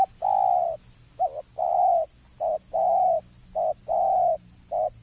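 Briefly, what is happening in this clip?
Spotted dove cooing: repeated phrases of two or three quick short notes ending in a longer, slightly falling coo.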